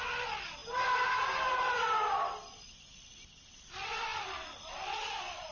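Elephant trumpeting: high calls that rise and fall in pitch, with a pause of about a second and a half in the middle.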